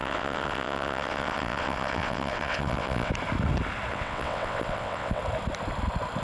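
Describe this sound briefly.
Steady hiss of a rain-wet city street.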